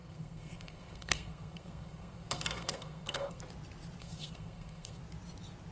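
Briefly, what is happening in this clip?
Parts of Power Rangers Legacy Collection Megazord and Dragonzord toy robots clicking and scraping as they are handled, pulled off and fitted together.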